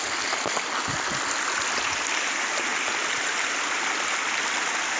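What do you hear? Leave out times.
Water rushing and splashing down a narrow rocky channel in a small waterfall.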